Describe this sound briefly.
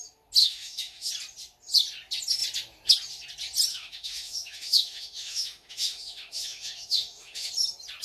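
A group of small songbirds chirping rapidly and without a break.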